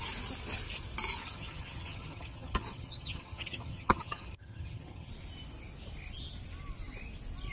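Food sizzling as it fries in oil in a wok, with a spatula clicking and scraping against the pan as it is stirred. About four seconds in it cuts to a quieter background with a few faint high chirping calls.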